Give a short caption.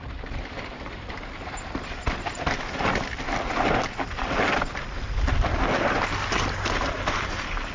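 Wind buffeting the action camera's microphone on a fast mountain-bike descent, mixed with the tyres crunching and the YT Decoy Core 3's chain and frame rattling over loose rock.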